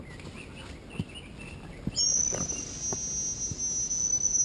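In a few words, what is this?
insect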